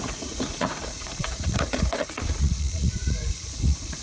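BMX bike rolling across asphalt: low tyre rumble with a series of sharp clicks and knocks from the bike, the loudest cluster about one and a half seconds in and another knock about three and a half seconds in.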